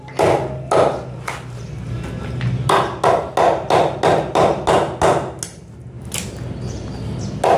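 Heavy butcher's cleaver chopping lamb ribs into pieces on a round wooden log block: a couple of sharp chops, then a quick run of about three chops a second for a few seconds, then a few more near the end.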